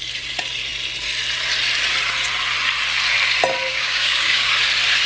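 Cubed raw chicken breast sizzling as it drops into hot avocado oil in a stock pot. The sizzle starts suddenly a moment in and grows louder, with a few knocks of the serving utensil against the bowl and pot.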